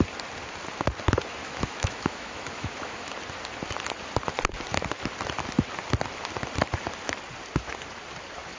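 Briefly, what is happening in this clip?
Heavy rain falling steadily, with many sharp, close raindrop hits.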